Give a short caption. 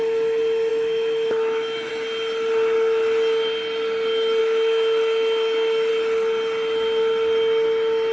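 Upright carpet washer running while pushed over a wet rug: its motor gives a steady high whine over an even hiss of suction.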